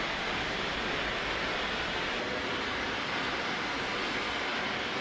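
Steady hiss of metalwork on steel: arc welding, then an oxy-fuel cutting torch's flame cutting a steel bar, the sound changing slightly about two and a half seconds in.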